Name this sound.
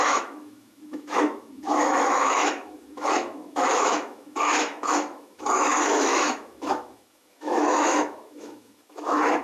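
trowel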